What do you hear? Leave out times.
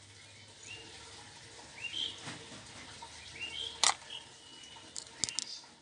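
Small hard-plastic toys clicking and knocking now and then as they are handled over a plastic basket.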